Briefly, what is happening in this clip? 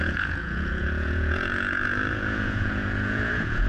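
Motocross dirt bike engine revving up and falling back again and again as the rider accelerates, shifts and brakes around the track, heard from a helmet-mounted camera with steady wind rush. Occasional sharp thumps and clatters cut through.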